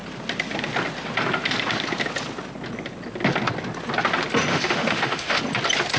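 Hoofbeats and rolling wheels of a horse-drawn carriage on a muddy dirt track, irregular knocks that get louder from about three and a half seconds in as the carriage comes closer.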